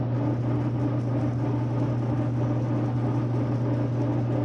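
Metal lathe and phase converter running with a steady electrical hum, while emery cloth wrapped around a file is pressed against a spinning transfer case shift ring. A fine scratchy hiss joins under half a second in as the abrasive polishes down galling left by a bad shift fork.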